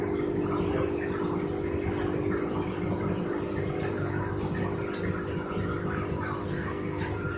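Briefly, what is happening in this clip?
Running aquarium: water trickling and bubbling over a steady low hum.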